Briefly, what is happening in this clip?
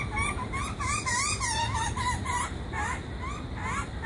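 Young butcherbirds begging for food.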